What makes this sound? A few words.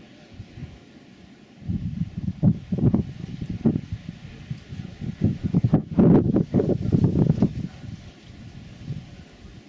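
wind noise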